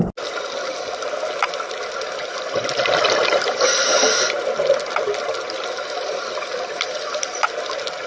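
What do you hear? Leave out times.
Underwater ambience picked up by a camera in the water: muffled rushing and bubbling.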